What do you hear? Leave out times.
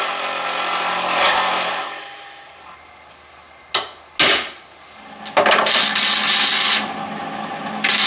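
Small milling machine running.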